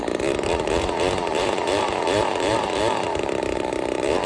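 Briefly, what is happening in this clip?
Ported Poulan 245A two-stroke chainsaw pull-started for its first run after porting, with the choke on and the trigger locked.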